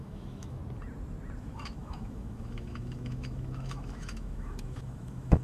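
Light metal clicks and knocks as a metal cross pot stand and a titanium pot are set onto a lit Trangia alcohol stove, with one sharp knock about five seconds in, over a low steady rumble.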